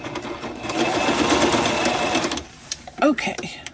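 Singer electric sewing machine running a straight stitch through layered fabric scraps. It builds up over the first second, runs steadily and then stops after about two and a half seconds. A brief voice sound follows near the end.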